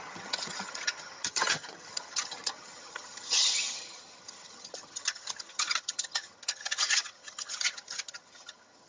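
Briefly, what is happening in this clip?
Someone handling small objects inside a car: a scattered run of sharp clicks and light rattles.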